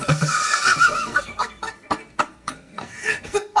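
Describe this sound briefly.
A man laughing hard.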